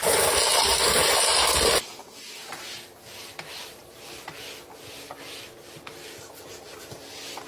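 Spin mop head sloshing and churning in a bucket of foamy water, cut off abruptly about two seconds in. Then a round microfiber mop pad rubbing back and forth across a plank floor, much quieter, in soft repeated strokes.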